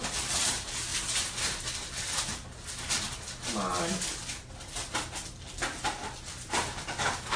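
Rummaging and handling noises: a scatter of light clicks, knocks and rustles as objects are moved about while searching for a small tray.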